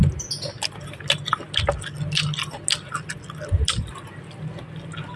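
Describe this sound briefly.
A person chewing crisp salak pondoh (snake fruit) close to the microphone: irregular small crunches and clicks, with a few soft low thumps.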